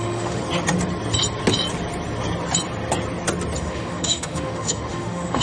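Hydraulic metal-chip briquetting press running with a steady hum, with about ten sharp metallic clinks at irregular intervals.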